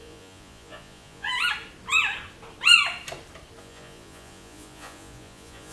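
Newborn Schipperke puppy squealing: three short, high cries in quick succession about one and a half seconds in, each rising and then falling in pitch.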